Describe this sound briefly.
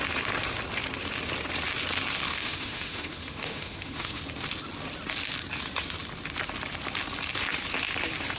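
Rental 29er mountain bike rolling along a dirt forest trail: tyres crackling over grit and dry leaves, with frequent sharp clicks and rattles from the bike over bumps.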